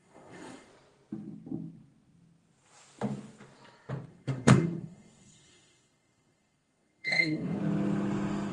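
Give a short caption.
Samsung microwave oven heating a glass of water, now working again after the repair of its input short circuit.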